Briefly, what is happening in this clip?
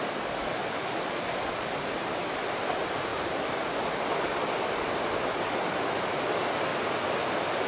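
Steady rush of a rocky river's rapids. The approaching KiHa 183 diesel express grows slowly louder beneath it.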